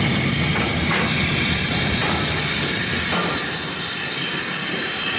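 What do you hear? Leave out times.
Saddle-tank steam locomotive passing slowly with a single coach: steam hissing steadily.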